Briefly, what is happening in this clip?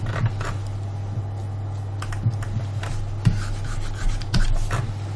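A computer input device rubbing and scratching as it is dragged across its pad during brush strokes, with scattered short clicks, over a steady low electrical hum.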